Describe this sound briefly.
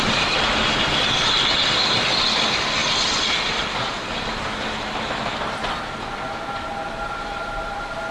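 Passenger train hauled by USATC S160 2-8-0 steam locomotives running past and away: a steady rumble and clatter of the carriages on the rails.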